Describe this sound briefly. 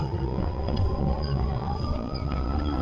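Tokyu 8500 series electric train's traction motors whining as it accelerates from a standstill, several tones rising steadily in pitch throughout, over a running rumble with scattered clicks and knocks from the wheels on the track.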